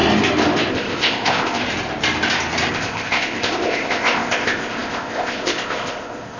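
A blue plastic drum rolling over gravel, a loud clattering rumble that starts suddenly and slowly fades away. A collie gives two short barks near the end.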